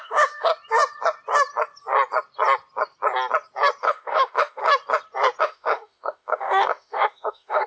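Canada geese honking in a rapid, unbroken series of short honks, about four a second.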